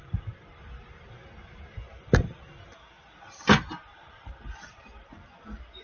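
A few short, light knocks in a quiet room, the two loudest about two and three and a half seconds in, a second and a half apart.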